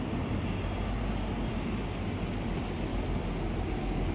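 South West Trains Class 158 and Class 159 diesel multiple units drawing into the platform, a steady noise of diesel engines and wheels on the rails.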